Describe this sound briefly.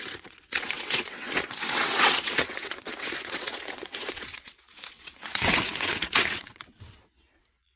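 Plastic candy and snack wrappers crinkling and rustling in irregular bursts as packaged snacks are handled and packed into a cardboard box, with short pauses between handfuls and a couple of dull knocks.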